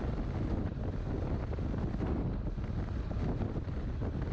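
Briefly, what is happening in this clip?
Honda NC700X's 670 cc parallel-twin engine running steadily under way, mixed with wind rushing over an unshielded action-camera microphone.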